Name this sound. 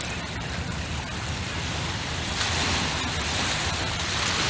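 waves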